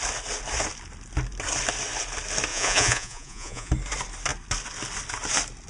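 A padded kraft-paper mailer and paper crinkling and rustling as it is handled and its contents are pulled out, with a few light knocks.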